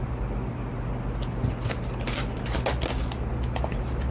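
A deck of oracle cards being shuffled by hand: a scatter of short card clicks and snaps through the middle, the sharpest two a little past halfway, over a low steady background hum.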